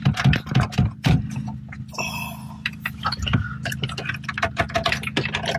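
Irregular clicks and taps of plastic connectors and the radio's metal case being handled as the antenna cable is worked out of the back of the pulled car radio, with a brief scrape about two seconds in. The plug is stubborn and does not come free easily.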